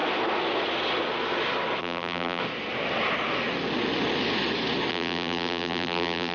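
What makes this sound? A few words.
aircraft engine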